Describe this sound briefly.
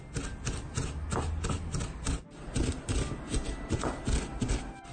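A wooden spatula scrapes and stirs sesame seeds in a dry non-stick pan as they toast.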